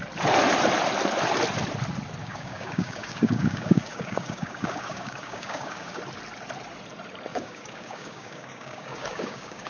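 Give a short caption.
Milkfish splashing at the surface of a fishpond, a steady light trickling with scattered small splashes and plops.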